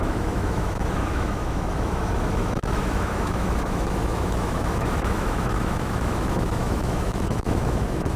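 Powered parachute in level flight: its engine and propeller run at a steady cruise, a loud, even drone with air rushing past. The sound dips for an instant twice.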